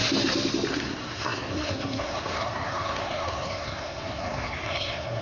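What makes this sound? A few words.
pouring liquid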